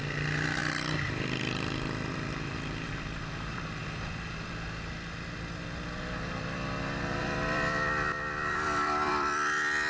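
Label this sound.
motorcycle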